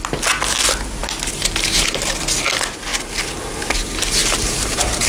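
Paper banknotes rustling and crinkling as they are taken out of a wallet and handled, in a string of short, irregular crackles.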